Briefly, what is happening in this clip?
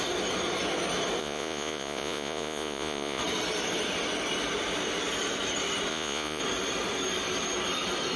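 A 10-car Kawasaki R211T subway train running through an underground station at speed without stopping. The steady, loud noise of its wheels on the rails carries through.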